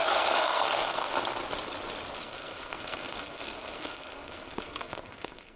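Vulkatec lava granulate pouring from a plastic bag into a plastic planter: a loud rush of tumbling grains at first that thins out over a few seconds into a trickle with scattered ticks of single stones.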